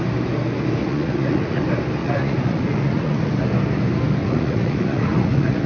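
Steady low background noise of a room with faint, indistinct voices.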